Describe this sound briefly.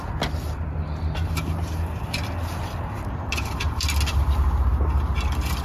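Light knocks and scrapes of a thin wooden rolling pin on a round board as flatbread dough is rolled out, heard as scattered short clicks over a steady low rumble.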